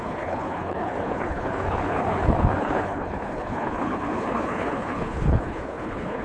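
Strong wind rushing over an action camera's microphone while cycling into a headwind, mixed with the steady noise of road traffic. Low gusts buffet the microphone about two and five seconds in.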